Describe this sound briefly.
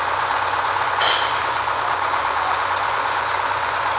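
Small narrow-gauge Plymouth switcher locomotive's engine running steadily.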